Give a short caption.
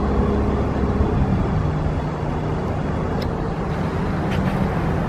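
Steady low rumble of distant motor traffic, its pitch drifting slowly, with a few faint crackles from a small burning nest of dry grass and twigs.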